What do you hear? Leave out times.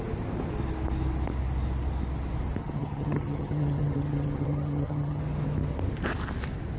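Insects chirring in a steady, high, even drone, with a few faint clicks over it.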